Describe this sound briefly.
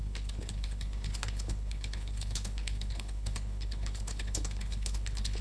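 Typing on a computer keyboard: a quick, irregular run of keystrokes over a steady low hum.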